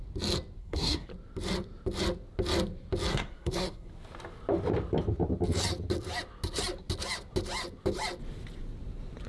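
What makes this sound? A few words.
file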